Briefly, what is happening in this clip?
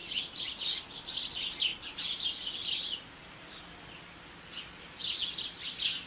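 Many birds chirping and chattering together in a dense, continuous chorus.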